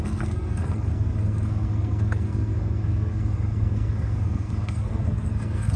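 A vehicle engine idling with a steady low hum that stops near the end, with a few faint clicks over it.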